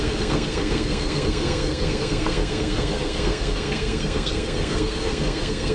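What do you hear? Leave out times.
Steam locomotive under way, heard from inside the cab: a steady rumble and clatter of the engine and the wheels on the rails.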